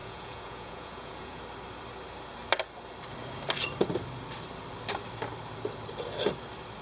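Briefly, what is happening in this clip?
Spray cans and cardboard being handled.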